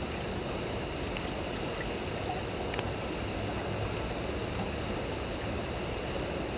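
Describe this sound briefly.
Steady rushing of turbulent tailwater below a hydroelectric dam, an even, unbroken noise with a few faint ticks.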